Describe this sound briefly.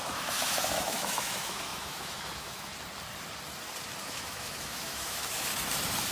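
A horse walking, its hooves clip-clopping, against traffic hissing past on a rain-wet road.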